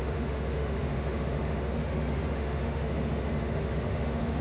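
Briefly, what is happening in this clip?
Scania N230UD double-deck bus with its Scania DC09 9.0-litre five-cylinder diesel running steadily at road speed, heard from inside the saloon, with tyre and road noise on a wet road.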